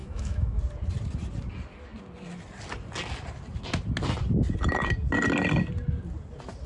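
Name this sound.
mallet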